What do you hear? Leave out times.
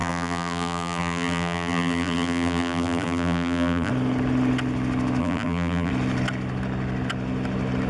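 Robinson R44 helicopter running at take-off power as it lifts off and flies away: a steady drone from its six-cylinder piston engine and two-blade rotor.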